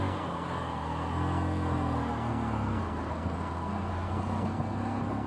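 Engine of a moving road vehicle running steadily, its pitch rising and falling slightly, with road and wind noise.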